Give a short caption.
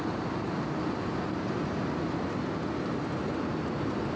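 Steady cabin roar of an Airbus A319-132 at cruise, from airflow over the fuselage and its IAE V2500 turbofan engines, heard from a window seat.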